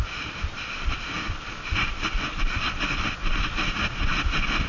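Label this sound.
footsteps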